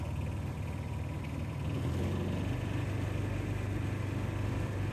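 John Deere Gator utility vehicle's engine running steadily as it drives across grass, getting a little louder about two seconds in.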